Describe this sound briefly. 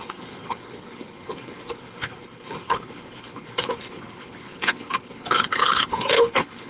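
Light scattered taps and clicks of a plastic measuring cup against a glass mixing bowl and tin pans as thick cassava batter is scooped out.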